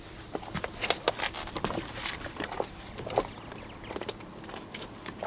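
Scattered knocks, taps and clunks of someone climbing from a sailboat's deck down into an inflatable dinghy, irregular and a few to the second.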